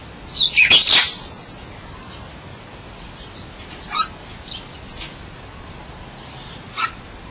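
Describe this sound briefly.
African grey parrots calling.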